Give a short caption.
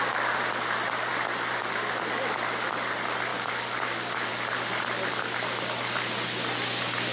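Crowd applauding.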